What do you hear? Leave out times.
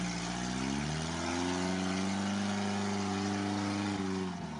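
UAZ off-roader on BTR armoured-carrier tyres crawling through swamp mud.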